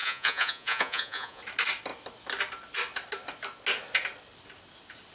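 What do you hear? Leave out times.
Irregular metallic clicks and ticks, coming in clusters, from push rods and rocker arms being fitted into the cylinder head of a 6 hp Tecumseh OHV engine.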